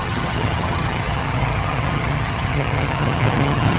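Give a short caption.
City street traffic noise.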